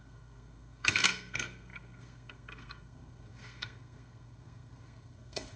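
Handling noise from the adjusting rod and brass cap on top of a TG611 turbine governor: a short scraping clack about a second in, then a few faint clicks, over a steady low hum.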